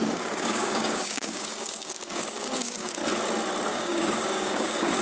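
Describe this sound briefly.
Small petrol engine of a SuperSplit log splitter running while rounds of wood are split, with several sharp cracks and splintering as the wood gives way.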